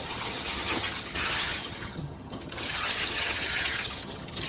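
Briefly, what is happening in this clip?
Rustling and crinkling handling noise that comes and goes in several swells, with no speech.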